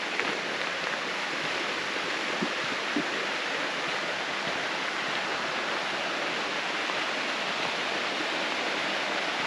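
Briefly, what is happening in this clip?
Steady rain falling, with scattered sharp ticks of drops striking a surface close by.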